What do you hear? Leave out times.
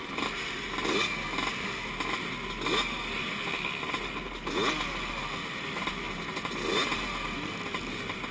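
A line of motocross bikes idling at the starting gate before a race start. Their throttles are blipped again and again, so engines rev up and fall back over a steady running noise.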